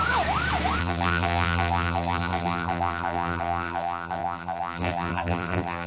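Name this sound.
fire engine siren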